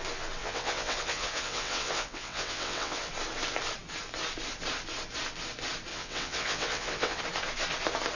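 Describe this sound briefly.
Boar-bristle shaving brush (Semogue 610) worked against tallow shaving soap to build lather: a steady, rapid scratchy swishing of bristles.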